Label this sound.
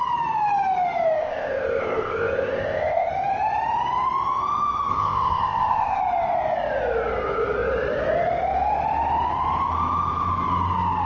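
siren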